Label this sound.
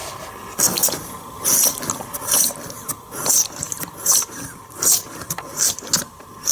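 toy playset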